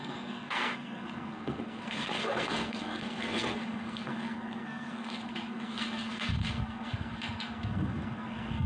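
Knocks and scraping from a large cardboard TV box being handled and shifted on a stand, with a sharp knock about half a second in and dull low thumps near the end, over a steady low hum.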